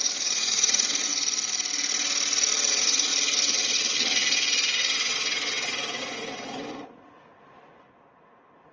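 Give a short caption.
Carbide roughing tool cutting into a bowl blank spinning on a wood lathe, rough-turning the outside and taking off the high spots: a loud, steady hiss of shavings being cut.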